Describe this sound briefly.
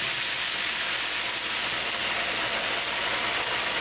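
Chicken pieces sizzling steadily in a frying pan in a little chicken broth.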